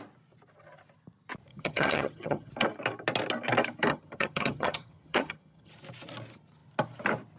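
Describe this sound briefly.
Wooden boards and rails knocking and clattering against each other and the tabletop as they are handled and set down.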